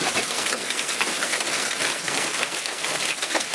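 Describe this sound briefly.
Hailstorm: hailstones pelting down in a dense, steady clatter of countless small hits.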